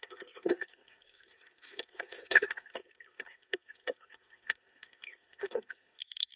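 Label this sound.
foil duct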